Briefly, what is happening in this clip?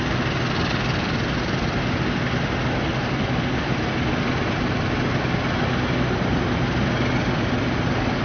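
Passenger train coaches rolling slowly past, a steady rumble of steel wheels on the rails.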